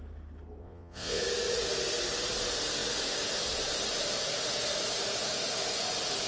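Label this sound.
water tap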